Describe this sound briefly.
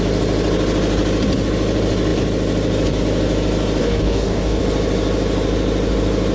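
Kipor KDE16SSP diesel standby generator running steadily in its soundproofed cabinet during a test run, an even engine hum.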